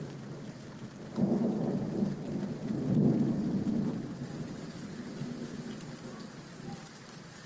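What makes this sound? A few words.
thunderstorm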